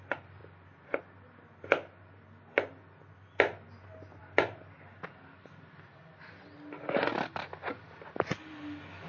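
Kitchen knife chopping boiled potato on a plastic cutting board: sharp taps of the blade striking the board, about one every second, then a short busier spell of quicker knocks about three quarters of the way through.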